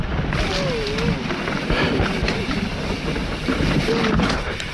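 Propain Spindrift enduro mountain bike descending a rough dirt trail: steady rush of wind and tyres on the camera microphone, with many short clattering knocks from the bike over rocks and roots, the loudest about four seconds in.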